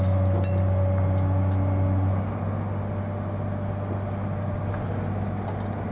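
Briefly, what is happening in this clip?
CAT 385C high-reach demolition excavator's diesel engine running steadily while its hydraulic shears crush reinforced concrete, with repeated crunching and cracking of breaking concrete and falling debris.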